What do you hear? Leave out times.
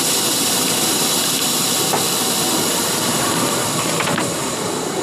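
Cab noise of a Freightliner day-cab truck heard from inside.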